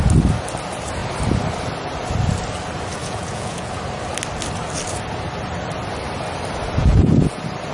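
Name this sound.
wind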